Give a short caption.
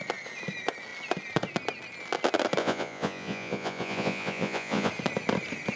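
Aerial fireworks display: a dense, continuous volley of bangs and crackles from bursting shells.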